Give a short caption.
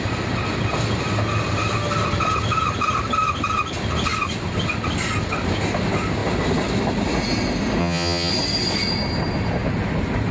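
Freight cars rolling past close by: a steady rumble and clatter of steel wheels on rail.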